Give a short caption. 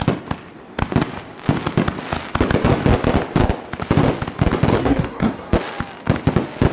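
Aerial fireworks bursting overhead in rapid succession.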